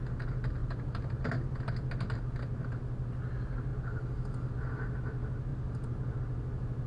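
Typing on a computer keyboard: a short run of keystrokes, one striking louder about one and a half seconds in, over a steady low hum.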